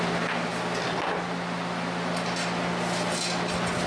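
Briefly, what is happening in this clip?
A steady machine hum, like an air conditioner running, with a scattering of sharp metallic clinks and knocks from tools being handled at a workbench.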